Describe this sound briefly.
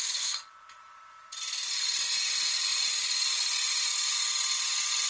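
Bowl gouge cutting a red oak bowl blank spinning on a wood lathe: a steady hissing shear of shavings peeling off, in long passes broken by three short pauses where the tool comes off the wood.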